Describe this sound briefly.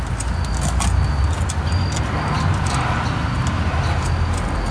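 Scattered light metallic clicks and taps over a steady low rumble, as the starter motor's upper mounting bolt is turned out by hand.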